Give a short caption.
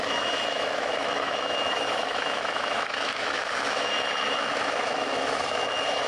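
Hovering turbine helicopters: steady rotor and engine noise with a constant high turbine whine on top.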